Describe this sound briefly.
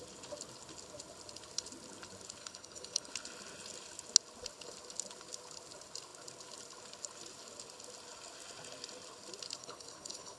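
Scuba diver breathing through a regulator.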